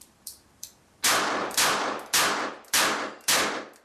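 Kimber K6s six-shot stainless .357 revolver firing six quick shots about half a second apart, each report ringing off briefly, fired from inside a wooden shooting shed. Three faint sharp ticks come before the first shot.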